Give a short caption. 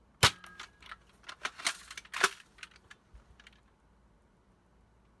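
JET CEDA spring-powered foam-dart blaster firing ACC darts into a chronograph.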